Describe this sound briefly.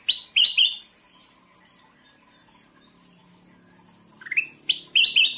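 Caged kutilang emas (black-crested bulbul, Pycnonotus melanicterus) singing two short phrases of four or five quick rising notes.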